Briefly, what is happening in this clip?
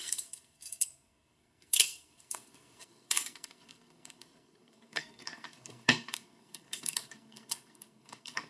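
A series of separate metallic clinks and clanks as steel rods and tools are handled.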